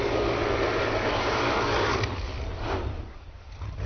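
Formula Offroad buggy's engine running at high revs as it skims across water, under a loud hiss of spray. About two seconds in the sound drops away to a quieter engine note, which starts rising again near the end.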